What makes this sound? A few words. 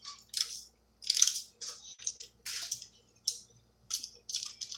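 plastic wrapper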